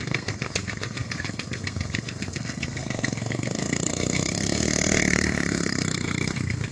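Small motorcycle engine running steadily as the bike rides along a dirt track, its note swelling a little toward the middle.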